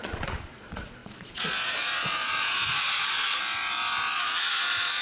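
Corded electric hair clippers buzzing steadily as they shave a cat's fur; the buzz cuts in abruptly about a second in, after a few light knocks.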